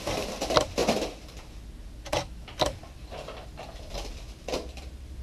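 Cream pies in thin foil pie tins pushed and smeared into a face: a few short wet splats and crinkling rattles of the tins, the loudest about a second in, with fainter scraping between.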